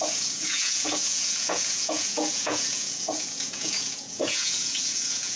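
Hot oil sizzling in a kadai as a tempering of mustard seeds, cumin and dal fries and is stirred, with sharp clicks scattered throughout over a steady hiss.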